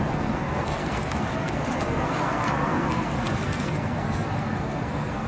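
Steady road traffic noise, swelling a little as a vehicle passes about two and a half seconds in, with a few faint crinkles of a paper food wrapper.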